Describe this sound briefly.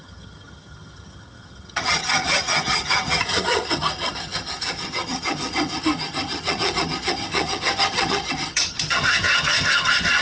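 Hand saw cutting a small wooden knife-handle block clamped in a bench vise, with quick, steady back-and-forth strokes.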